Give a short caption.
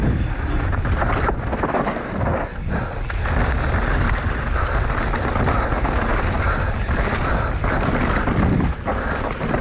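Mountain bike descending an enduro trail at speed: wind noise on the microphone over the rumble of tyres on dirt, with frequent rattles and knocks from the bike on rough ground.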